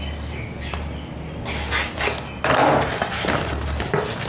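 Paper Priority Mail envelope being handled and torn open by hand: rustling and ripping paper, with louder rips about two and three seconds in.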